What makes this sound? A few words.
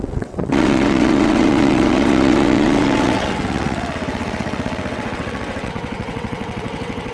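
outboard motor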